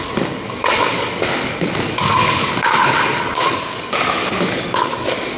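Pickleball paddles striking a hard plastic ball in a fast rally: a string of sharp pops about every half second, echoing in a large gym.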